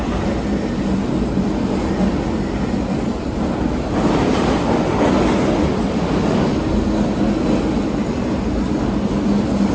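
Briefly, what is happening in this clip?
Low, steady rumble of an EMU3000 electric train approaching through the tunnel into an underground platform.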